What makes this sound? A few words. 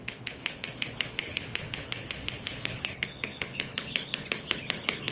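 birds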